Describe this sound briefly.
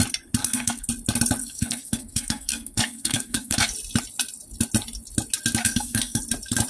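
Popcorn kernels heating in hot oil in a stainless-steel pot.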